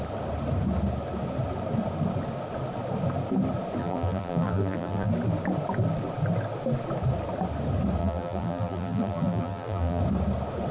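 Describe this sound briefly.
Underwater ambience picked up by a submerged camera: a low, uneven rumbling wash of water noise with a few faint scattered ticks.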